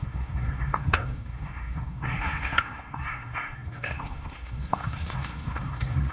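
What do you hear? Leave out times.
Small fish and shrimp deep-frying in hot oil in a small pot.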